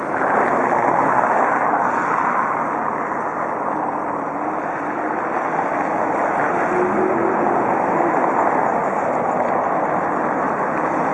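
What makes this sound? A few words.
road traffic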